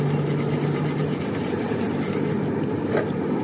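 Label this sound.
scraping tool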